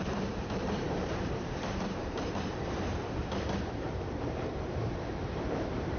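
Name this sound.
train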